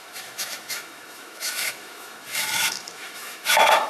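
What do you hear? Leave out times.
Kitchen knife cutting through a raw watermelon radish on a wooden cutting board: a few short, quieter scrapes and knocks.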